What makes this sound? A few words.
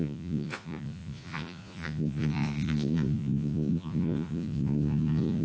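digging tool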